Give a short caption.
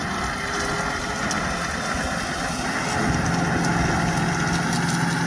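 Dongyang TX85 tractor's diesel engine running steadily under load as it pulls an SRF5000 rotary rake through loose rice straw.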